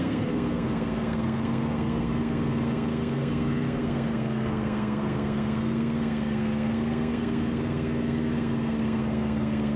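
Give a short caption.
Snowmobile engine running under way.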